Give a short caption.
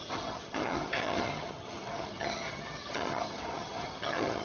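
Steel spoon knocking and scraping against a non-stick frying pan as paneer cubes are stirred and turned, in a string of sharp, irregular clinks.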